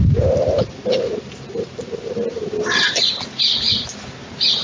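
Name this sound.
birds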